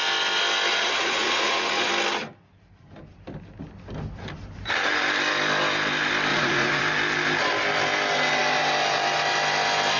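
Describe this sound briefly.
DeWalt cordless jigsaw cutting the corners of a square hole in a van's sheet-metal roof, in two steady runs.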